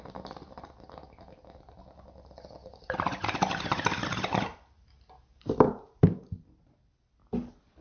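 Water bubbling in a glass bong as smoke is drawn through it while the bowl is lit. The bubbling turns louder and harsher about two and a half seconds in for a second and a half. Near the end come a few short knocks as the glass bong and a plastic lighter are set down on a wooden table.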